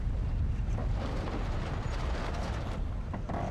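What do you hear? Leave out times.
Wind buffeting the microphone and water rushing along the hull of a racing yacht under sail.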